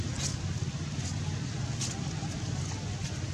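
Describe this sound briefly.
A steady low rumble with scattered faint clicks through it.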